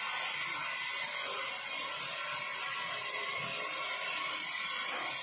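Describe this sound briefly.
Large vertical band saw ripping lengthwise through a log as it is fed along the table.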